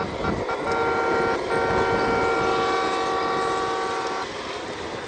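Radio-controlled construction machines at work, their electric motors giving off a steady multi-tone whine. The whine drops out briefly twice and stops about four seconds in, over a rough low rumble of wind and dirt.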